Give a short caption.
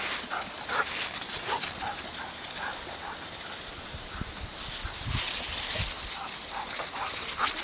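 Feet and dogs running through dry fallen leaves: a continuous crunching and rustling made of many quick, irregular steps.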